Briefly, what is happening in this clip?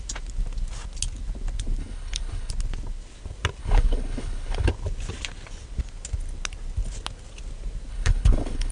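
LEGO bricks handled and pressed together by hand: scattered small plastic clicks and snaps.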